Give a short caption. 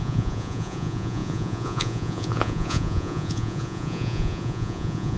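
Steady low room hum.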